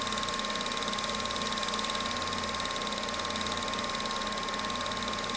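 Film projector running: a steady mechanical whir with a rapid, even clatter from the film advance and a thin steady whine.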